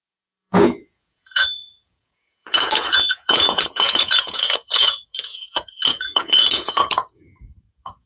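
Metal tools and sockets clinking and clattering on a metal workbench. There is a dull knock about half a second in, then a single ringing clank. After that comes a quick run of sharp metallic clinks and rattles lasting about four seconds.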